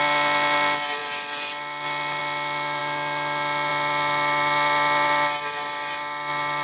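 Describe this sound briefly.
Table saw with a circular blade running with a steady motor whine, cutting a piece of stag antler.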